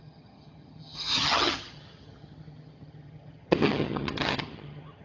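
Setti Fireworks Rocket Selection rocket: a short whoosh as it climbs about a second in, then a sharp bang as it bursts a little before four seconds in, followed by two quicker reports as it fades.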